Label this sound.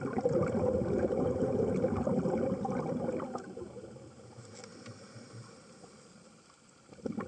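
diver bubbles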